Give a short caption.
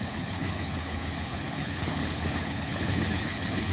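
Canadian Pacific GE AC4400CW diesel locomotives working under power, a deep steady engine drone that grows steadily louder as the train approaches and comes alongside.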